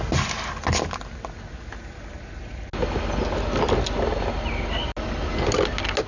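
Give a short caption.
A car tyre slowly rolling over and crushing objects one after another: bursts of sharp cracks and crunches as plastic toys snap and aluminium drink cans are flattened, over a low engine hum.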